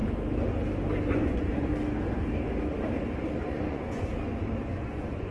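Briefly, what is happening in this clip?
Shopping mall interior ambience: a steady low hum and rumble under indistinct background chatter of shoppers.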